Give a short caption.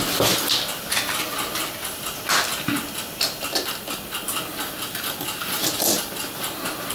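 Plastic H0 model railway track sections and a turnout (Piko A track) being handled and laid on the layout board: scattered light clicks and clatters.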